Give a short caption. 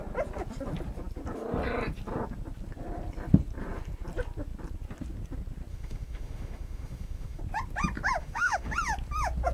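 A litter of three-week-old American Staffordshire terrier puppies whimpering and squealing in short, high squeaks that rise and fall.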